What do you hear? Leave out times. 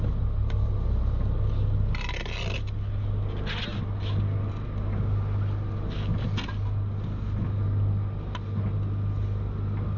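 Steel brick trowel scraping and spreading mortar onto a brick, in short strokes a few times, over a steady low mechanical hum.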